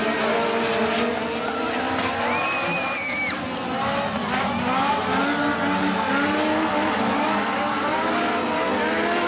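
Several Legends race cars with Yamaha motorcycle engines running together on a dirt oval, their revs rising and falling as they lap past. A brief high squeal sounds about two and a half seconds in.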